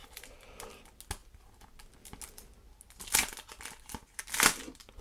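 Clear resealable plastic bag with an adhesive strip being peeled open and handled, the thin plastic crinkling throughout, with two louder crackles about three and four and a half seconds in.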